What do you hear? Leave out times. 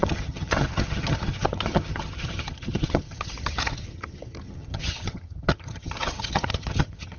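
Hand squeezing and crumbling hard blocks of dyed Z Athletic gym chalk coated in holi powder, giving dense crunching and crackling.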